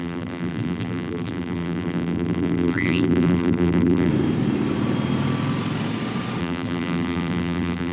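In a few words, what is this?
street traffic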